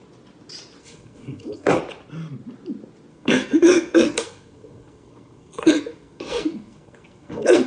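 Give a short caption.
A man's voice making short non-word vocal noises in a small room.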